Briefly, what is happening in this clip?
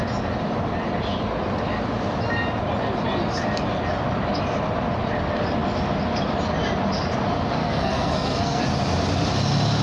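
A SOR NB 18 articulated city bus under way, heard from inside the cabin: a steady mix of engine, drivetrain and road noise.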